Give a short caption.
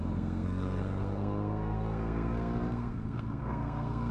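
Honda Monkey motorcycles' single-cylinder engines pulling away from a stop. The engine note climbs in pitch and drops back at each upshift through several gears, over wind noise.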